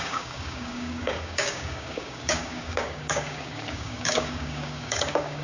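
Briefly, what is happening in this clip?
Metal ladle stirring and tossing beef, lemongrass and chilies in a metal cooking pot, working the seasoning into the meat.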